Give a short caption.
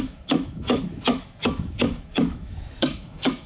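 A hammer driving steel spikes down through plastic landscape edging into the ground.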